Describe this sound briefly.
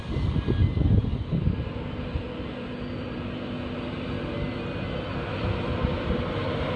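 Train noise on an electrified main line.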